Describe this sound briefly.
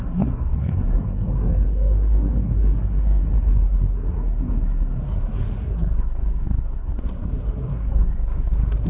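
A car driving slowly along a rough single-track lane: a steady low rumble of engine and tyres.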